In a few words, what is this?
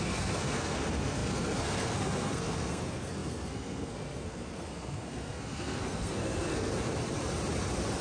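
ocean waves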